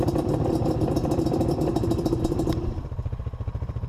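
ATV engines idling with a steady low pulse. A louder engine sound stops abruptly about two-thirds of the way in, leaving only the low idle.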